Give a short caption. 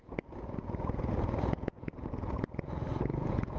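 Dual-sport motorcycle engine running while riding over a rocky dirt trail.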